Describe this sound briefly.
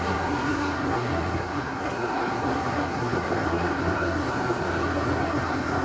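Lathe running steadily with the dowel spinning in its chuck, giving an even motor hum.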